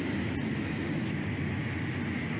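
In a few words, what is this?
freight train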